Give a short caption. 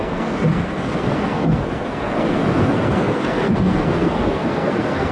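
Rushing whitewater of a class II brook rapid heard from an open canoe running it, a steady hiss with occasional short louder splashes.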